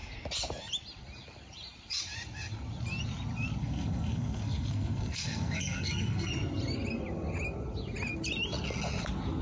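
Birds chirping, many short high calls scattered throughout, over a few footsteps early on. A low steady rumble comes up from about three seconds in.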